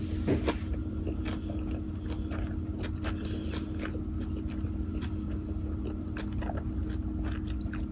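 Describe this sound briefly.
A person chewing a mouthful of grilled meat and rice.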